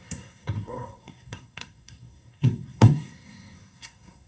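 Scattered light clicks and taps of multimeter test probes and leads being handled and set against a circuit board, with no continuity beep.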